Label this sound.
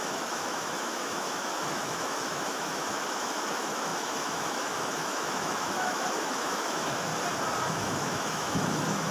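rain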